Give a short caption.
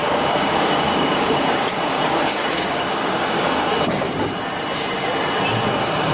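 New York City subway noise: a steady loud rumble and hiss of trains at the platform.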